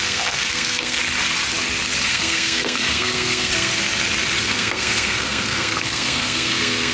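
Eel pieces frying in a hot wok, a steady sizzle, while a metal spatula stirs and tosses them, clanking sharply against the wok about every two seconds.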